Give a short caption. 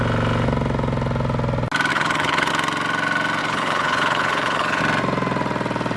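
Kubota ZT155 single-cylinder diesel on a two-wheel walking tractor chugging under heavy load as it pulls a trailer through deep mud. The engine speed dips and recovers several times as it labours, and the sound changes abruptly at a few points between clips.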